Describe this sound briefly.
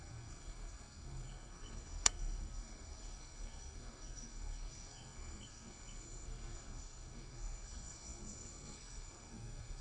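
Outdoor bush ambience.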